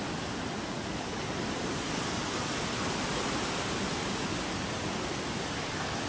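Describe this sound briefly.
Typhoon Jelawat's wind and heavy rain making a steady, unbroken rushing hiss.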